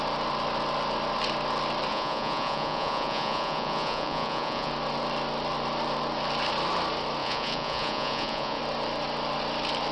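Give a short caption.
The sawdust-handling machinery runs in a steady, loud hum with several constant tones, while sawdust discharges through a cloth sleeve into a plastic-lined bin.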